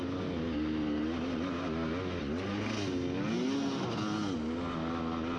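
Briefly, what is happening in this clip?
Enduro motorcycle engine revving hard under load on a steep climb, its pitch rising and falling constantly with the throttle.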